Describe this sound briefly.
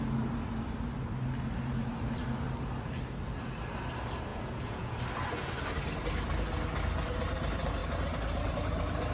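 A motor vehicle engine running nearby.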